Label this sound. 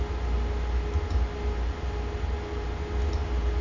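computer mouse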